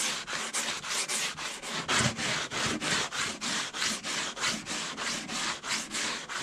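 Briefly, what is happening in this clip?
Sanding on a car fender, rubbed quickly back and forth by hand.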